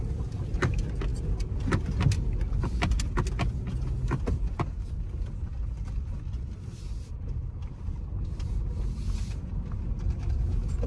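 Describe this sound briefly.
SUV engine running at low crawling speed, heard inside the cab, with frequent rattles and knocks from the body and loose items as it bumps along a rough, narrow dirt trail.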